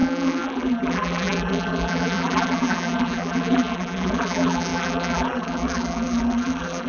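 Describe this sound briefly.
Car engine at high revs heard from inside the cabin, climbing slowly.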